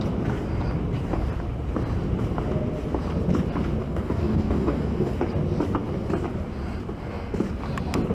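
Footsteps and handheld-camera handling knocks while walking briskly down a hard-floored corridor, over a steady low rumble.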